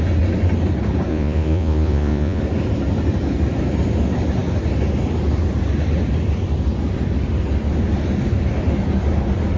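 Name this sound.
freight train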